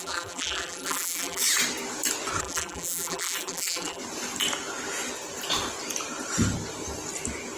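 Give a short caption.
Eating rice by hand.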